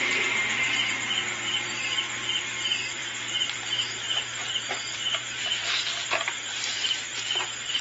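A cricket chirping steadily, about three short chirps a second, with a few faint clicks of small plastic toy parts being handled.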